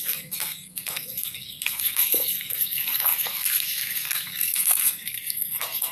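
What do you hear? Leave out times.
Close-up handling noise of a water apple tree's leaves and twigs: leaves rustling and crinkling with many small sharp clicks as flower buds are picked off to thin the clusters.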